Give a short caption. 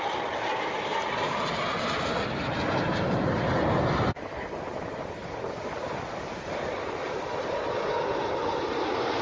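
Jet engine roar from Blue Angels F/A-18 Hornet jets flying low past in formation.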